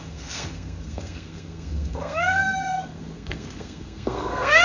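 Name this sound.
cat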